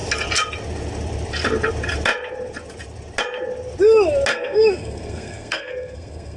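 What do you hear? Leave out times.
Scattered metal clanks and knocks of wrenches and chain on the steel column pipe of a borewell pump as workers unscrew an 8-inch pipe joint, over a steady low engine hum.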